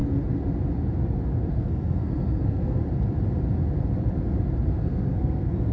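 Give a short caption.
Steady airliner cabin noise on approach to landing: a loud, even low rumble of engines and rushing air, with a faint steady hum running through it.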